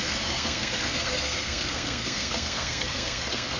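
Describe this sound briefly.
Steady rush of running water, as from the circulating water of a live-fish tank.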